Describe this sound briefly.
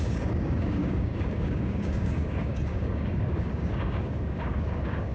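Freight gondolas rolling past close by: a steady rumble of steel wheels on the rails, with a few brief harsh noises.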